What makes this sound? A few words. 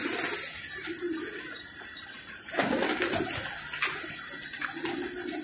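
wind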